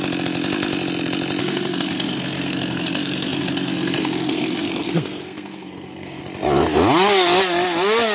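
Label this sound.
chainsaw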